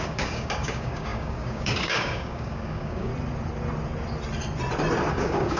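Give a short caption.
Dishes and utensils clattering and knocking at a commercial kitchen dish station, over a steady machinery hum.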